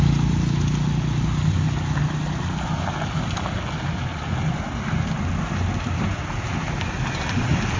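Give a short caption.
Outdoor background noise.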